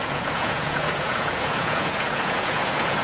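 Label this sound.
seagull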